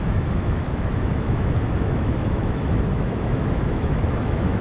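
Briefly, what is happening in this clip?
Surf washing over sand at the water's edge, with wind rumbling on the microphone.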